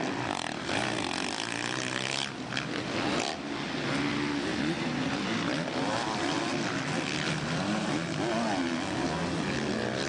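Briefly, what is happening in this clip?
Several motocross bikes racing, their engines overlapping and revving up and down as the riders accelerate and shift through the track.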